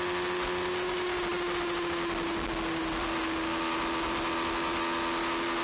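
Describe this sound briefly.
Small-displacement racing motorcycle engine held at high revs on a fast straight, with wind rushing over the onboard camera.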